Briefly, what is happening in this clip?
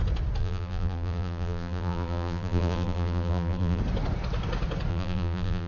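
Engines running steadily with a low rumble.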